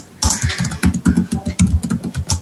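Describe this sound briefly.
Typing on a computer keyboard.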